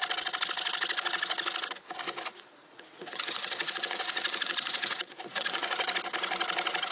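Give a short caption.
Victorinox pocket-knife saw blade cutting through a hard larch board with fast back-and-forth strokes: a steady rasping that stops briefly several times.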